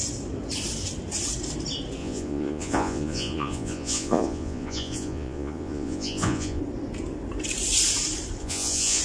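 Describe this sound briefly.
Long-handled broom sweeping dry leaves across paving.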